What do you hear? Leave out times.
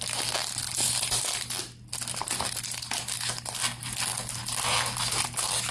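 Clear cellophane overwrap on a cologne box being picked at, torn and peeled off, crinkling and crackling.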